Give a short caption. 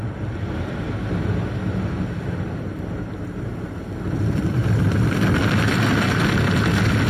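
Automatic car wash heard from inside the car.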